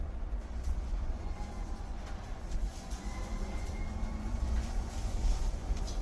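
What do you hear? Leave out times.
Cabin noise of an Enviro200 EV electric bus on the move: a steady low road rumble under the electric drive's whine.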